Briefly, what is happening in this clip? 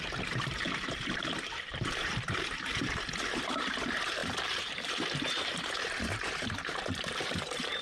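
Containers being handled with scattered clicks and knocks.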